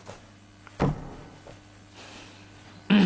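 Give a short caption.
Dull knocks and thuds as a pulse pillow and a forearm are set down on a cloth-covered table.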